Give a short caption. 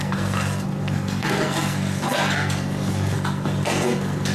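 Scattered clinks and knocks of kitchenware, pots, dishes and utensils being handled, at irregular intervals over a steady low hum.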